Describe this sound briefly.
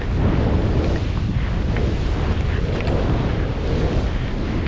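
Rushing wind on the microphone of a skier descending fast through deep powder.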